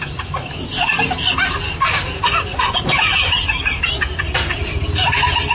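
Chicken clucking: a string of short, repeated clucks, with a quick run of even clucks near the end.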